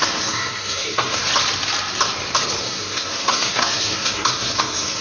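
Steel strip sliding and clicking as it winds onto a turning table to form an uncut core. Sharp clicks come at uneven intervals about once a second over a steady hiss and a low machine hum.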